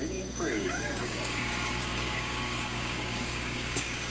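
Game-show sound from a television: a brief high, arching vocal sound in the first second, then studio audience applause as an even wash of clapping.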